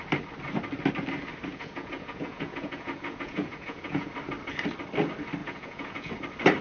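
Curly-coated retriever puppies eating together from plastic bowls: a busy, irregular patter of small clicks and smacks, with one louder knock near the end.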